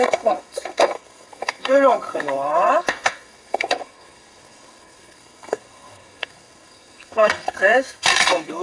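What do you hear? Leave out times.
Clicks, taps and scrapes of black card being cut on a sliding paper trimmer and handled on a cutting mat, with brief stretches of an unclear voice in between.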